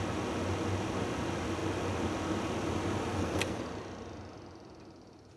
Sound effects > Objects / House appliances
Cooktop fan being turned on at 3 different speeds. Recorded with my phone.